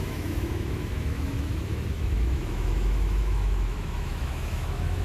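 Steady low outdoor rumble, swelling a little in the middle.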